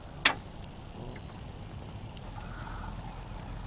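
A single sharp knock in the boat about half a second in, over a faint, steady, high drone of insects.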